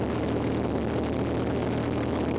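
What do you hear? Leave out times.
Light single-engine propeller aircraft's engine and propeller running steadily, heard from inside the cockpit, with a loud rush of noise over a deep hum.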